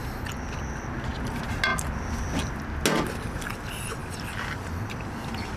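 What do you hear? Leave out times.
Metal chopsticks clicking and scraping against a metal tray as noodles are picked up and eaten, with a few sharper knocks.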